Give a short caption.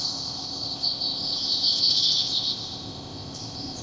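Songbirds chirping.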